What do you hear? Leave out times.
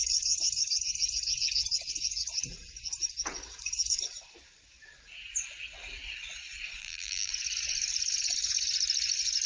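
Canário-tipio (grassland yellow-finch) singing. A few short high phrases come first.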